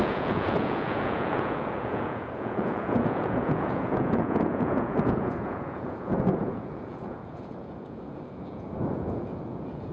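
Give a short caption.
Close thunder.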